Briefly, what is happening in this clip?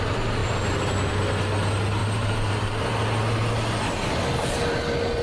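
Truck engine running steadily, a recorded sound laid over the footage rather than anything the plastic toy truck makes.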